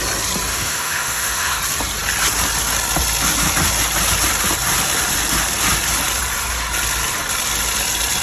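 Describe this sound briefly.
Steady hiss of a water jet spraying and splashing over a plastic water-tank filter basket as it is washed out, with a motor-like hum underneath.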